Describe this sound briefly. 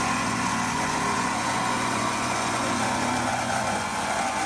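Corded reciprocating saw (Sawzall) with a metal-cutting blade cutting through the steel wall of an old heating-oil tank.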